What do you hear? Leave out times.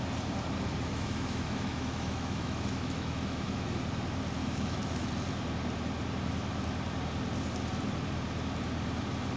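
Engine of road-repair machinery running steadily, a constant low drone with a few faint ticks over it.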